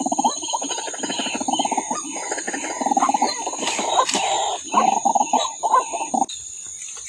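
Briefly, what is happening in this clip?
White-breasted waterhen calls.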